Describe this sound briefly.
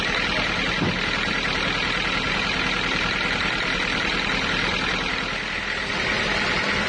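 Band sawmill running steadily.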